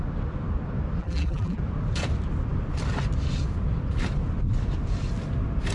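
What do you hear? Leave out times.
A long-handled shovel scraping and digging into dry, stony soil.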